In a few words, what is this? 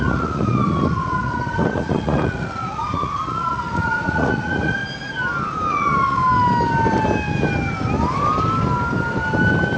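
police siren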